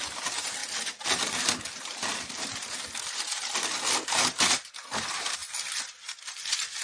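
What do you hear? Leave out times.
Scotch Cushion Lock die-cut kraft paper wrap being pulled out of a 3D-printed plastic dispenser, crinkling and rustling with many small crackles as the paper opens into its mesh, with a couple of brief pauses.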